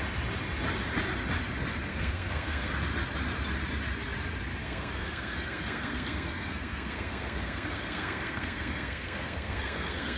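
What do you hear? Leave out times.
Freight train cars rolling past at close range: a steady, loud rumble and clatter of steel wheels on the rails.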